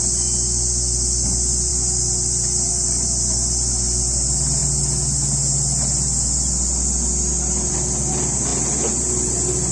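Loud, steady shrilling of summer cicadas over the low rumble of the Kominato Railway Satoyama Torocco train's engine. The engine note strengthens about four seconds in as the train pulls away from the platform.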